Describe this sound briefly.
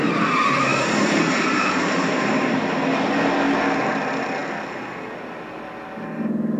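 Movie car-chase soundtrack of a 1968 Dodge Charger and Ford Mustang.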